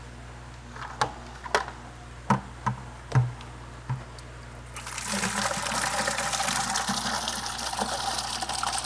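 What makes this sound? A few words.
water pouring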